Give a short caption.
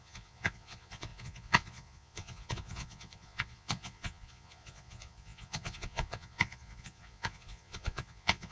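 Typing on a computer keyboard.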